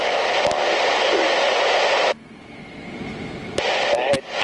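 Airband radio scanner hiss of open-channel static with a faint, unreadable voice beneath it. It cuts off abruptly a little over two seconds in as the squelch closes, and the hiss opens again about a second and a half later.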